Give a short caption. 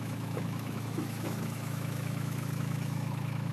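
Boat engine idling, a steady low hum that holds even throughout.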